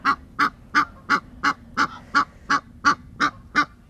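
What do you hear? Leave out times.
Egyptian geese honking.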